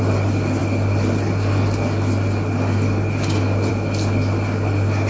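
Steady low hum, with a few faint soft clicks and scrapes from hands and a knife peeling a fleshy snake plant leaf.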